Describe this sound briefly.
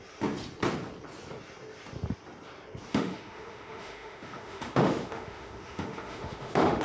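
Punches and kicks landing on boxing gloves and shin guards during kickboxing sparring: irregular thuds and slaps.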